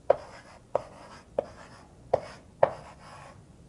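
Chalk writing on a chalkboard: five short, sharp taps and strokes of the chalk against the board in under three seconds.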